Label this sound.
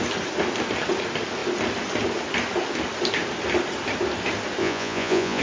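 rain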